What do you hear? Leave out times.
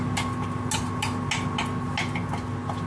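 Irregular light clicks and taps from a jar and utensil knocking against each other as a thick turmeric-honey paste is scraped out into a plastic mixing tub, over a faint steady hum.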